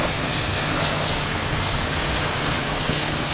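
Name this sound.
birds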